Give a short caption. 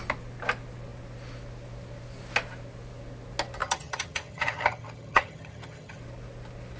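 Irregular clicks, taps and short scrapes of a plastic rod poking about the metal chassis of a 1928 RCA Victor Model 28V radio, beside its tuning capacitors, with several sharp taps standing out. A steady low hum runs underneath.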